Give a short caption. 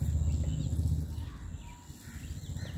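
Outdoor ambience.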